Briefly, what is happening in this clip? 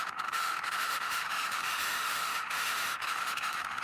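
Mountain bike riding a rough dirt trail: wind and rattling over the bumps, with many small clicks and knocks, and a steady high-pitched whine that holds one pitch throughout.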